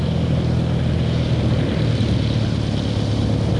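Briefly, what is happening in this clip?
Engine and propeller of a ski-equipped SuperMoose Cub-type bush plane running steadily as the plane slides through slush, with a hiss of thrown slush.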